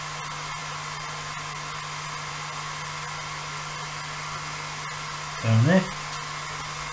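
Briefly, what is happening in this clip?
Cooling fan of a Genmitsu Jinsoku LC40 10-watt laser engraver running steadily, a continuous whoosh with a low hum, while the machine sits idle. Three brief murmured vocal sounds from a man come through over it.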